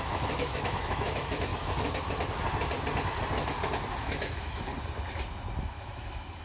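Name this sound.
passenger train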